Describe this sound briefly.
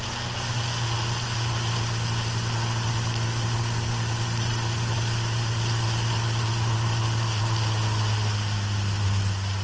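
A vehicle's engine, heard from an onboard camera, runs at a steady pitch at speed under a haze of wind and road noise.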